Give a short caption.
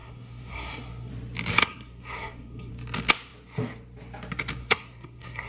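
Kitchen knife cutting a red onion on a plastic cutting board: irregular knocks of the blade against the board, over a steady low hum.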